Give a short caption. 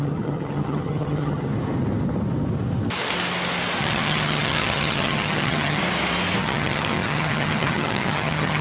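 Heavy rain on city streets with traffic: a deep, low rush of downpour.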